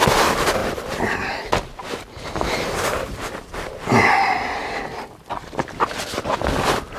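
M65 field jacket being folded and stuffed into a canvas backpack: fabric rustling and shuffling in bursts, with a sharp click about one and a half seconds in as the loudest sound.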